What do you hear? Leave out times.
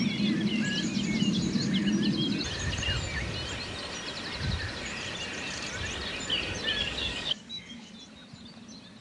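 Dawn chorus: many songbirds singing and chirping at once, in several stretches that cut in and out abruptly. In two of the stretches a steady low hum runs underneath the birdsong.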